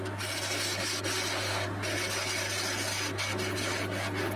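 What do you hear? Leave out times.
Wood lathe spinning an African padauk handle blank while a hand-held turning tool cuts into it: a steady motor hum under a rough scraping, shaving noise that comes and goes as the tool bites and lifts.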